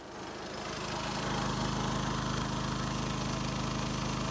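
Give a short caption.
Compressed air hissing out of the tank of a gas-engine air compressor, growing louder.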